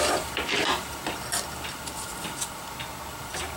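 Light clicks and rustles of fabric and thread being handled at a sewing machine after the stitching stops, bunched in the first second, then a few faint scattered ticks.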